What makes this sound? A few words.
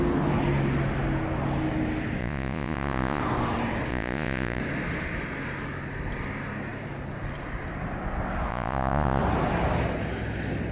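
car traffic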